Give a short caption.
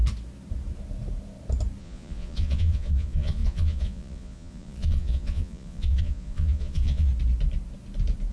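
Typing on a computer keyboard.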